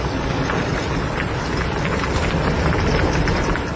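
Steady background noise of an outdoor field recording, with faint scattered ticks and knocks.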